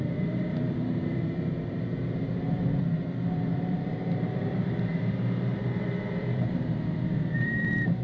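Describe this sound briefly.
Datsun 240Z race car's engine heard from inside the cockpit, rising through the revs and dropping back again several times as the car is driven hard.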